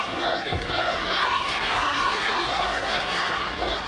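Crowd of fight spectators shouting over one another, many voices calling out at once, with a short low thud about three quarters of a second in.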